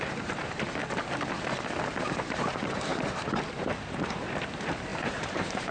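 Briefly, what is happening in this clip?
Footsteps of many runners in a half marathon hitting asphalt, a continuous patter of quick strikes as a pack passes close by, with voices in the background.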